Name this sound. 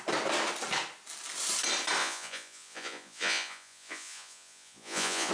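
dishes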